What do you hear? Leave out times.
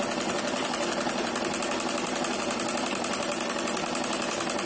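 Domestic sewing machine running and stitching at a fast, steady rhythm.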